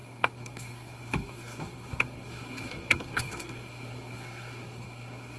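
Parts of a gear-reduction starter motor being pulled apart and handled by hand: a handful of sharp, irregular clicks and light metallic taps as the housing comes off the brush holder and armature.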